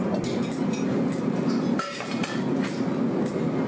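Steady, loud mechanical din of workshop machinery running, with scattered light metallic clinks of metal pans being handled.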